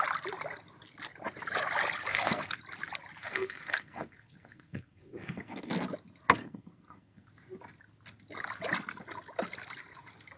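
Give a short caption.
Sea water splashing and sloshing against the side of a small outrigger boat in several bursts, as an arm works in the water alongside the hull.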